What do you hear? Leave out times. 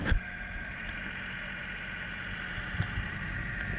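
Fire truck's engine running as it drives, with a steady high whine over a low rumble and road noise.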